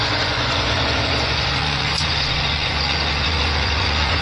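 Caterpillar 3406E inline-six diesel pulling a loaded Freightliner FLD120 slowly through a wide turn, heard from inside the cab: a steady low drone that strengthens partway through, then drops away sharply just before the end. One sharp click about two seconds in.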